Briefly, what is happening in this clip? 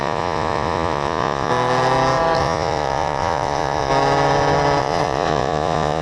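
Vintage two-stroke go-kart engines at racing revs.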